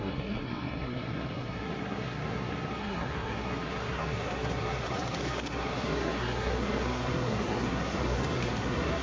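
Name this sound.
tractor engine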